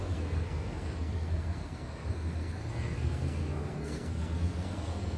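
Steady low rumble of urban traffic, a vehicle engine running nearby.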